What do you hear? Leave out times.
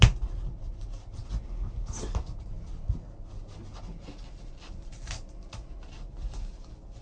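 Hands opening a trading-card box and its packaging: soft rustling and rubbing.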